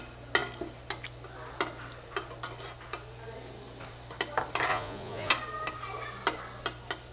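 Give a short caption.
Meat sizzling on a tabletop barbecue grill, with metal tongs clicking and scraping against the grill many times.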